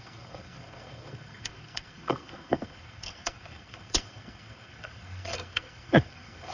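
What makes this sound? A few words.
columbarium niche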